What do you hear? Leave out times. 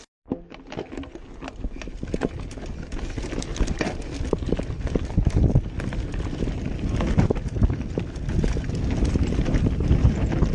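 Commencal Meta AM V4 enduro mountain bike descending a rocky trail: tyres crunching and clattering over loose stones and rock, with the bike rattling over the bumps.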